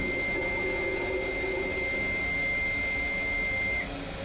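Yanmar 4JH5E engine control panel warning buzzer sounding one steady high beep, which stops about four seconds in. It is the alarm a Yanmar panel gives while it is switched on and the engine is not yet running. Under it is the steady hiss of heavy rain.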